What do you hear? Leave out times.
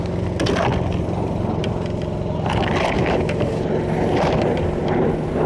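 A machine's engine running steadily, a low even drone.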